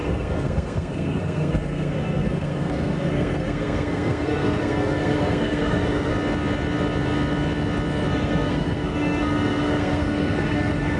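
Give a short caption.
Airbus A320 jet engines at takeoff thrust, heard inside the passenger cabin: a steady loud roar with a high fan whine over it and the rumble of the wheels on the takeoff roll.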